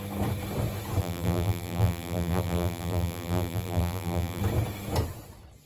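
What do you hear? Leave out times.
Bosch WFCX 2460 front-loading washing machine turning its drum during the wash.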